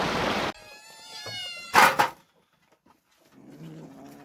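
A cat meows once, a drawn-out call about a second long, followed by a single short, sharp knock.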